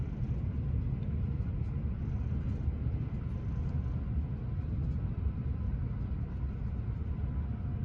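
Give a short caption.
Cabin noise inside a Kintetsu 80000 series 'Hinotori' limited-express train running at speed.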